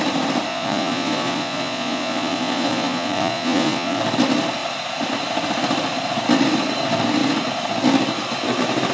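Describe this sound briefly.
Handheld electric two-beater mixer running steadily, its beaters whisking egg whites and sugar syrup into a marshmallow meringue in a stainless steel pot.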